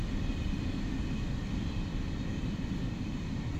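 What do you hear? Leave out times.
Freight train wagons rolling past on the rails with a steady rumble and a few thin high squealing tones above it, gradually easing off as the train slows to stop in a siding.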